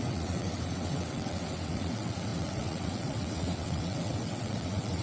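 Muddy floodwater rushing and churning in a swollen river, with water spilling over an eroded bank edge: a steady, loud rushing noise.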